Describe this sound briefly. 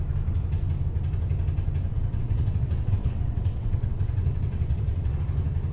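A steady low-pitched drone.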